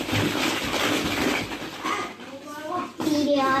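Plastic ball-pit balls in their clear plastic sleeve rustling and clattering as a child handles them, for about the first two seconds, followed by a young child talking.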